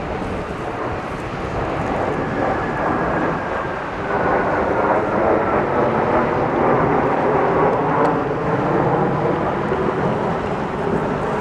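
Jet engine noise from a six-ship formation of Blue Impulse Kawasaki T-4 jets passing overhead: a steady broad rumble that grows louder about four seconds in, with a faint falling whine before that.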